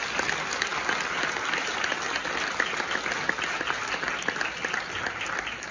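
Theatre audience applauding, many hands clapping together in a steady dense patter that eases slightly near the end.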